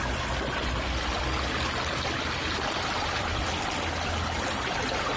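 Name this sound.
river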